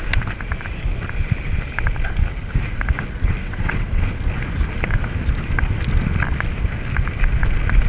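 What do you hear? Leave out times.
Mountain bike riding fast down a dirt and stony trail: wind rumbling over the microphone, tyres crunching on loose ground, and the bike clattering with many short knocks over bumps.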